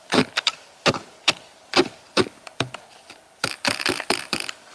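Woodpecker tapping on a tree: a string of sharp, irregular knocks that come closer together in the second half.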